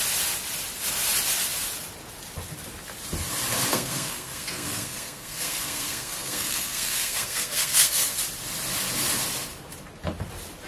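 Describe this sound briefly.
Dry hay rustling in long bouts as it is handled and pushed into a wire rabbit cage.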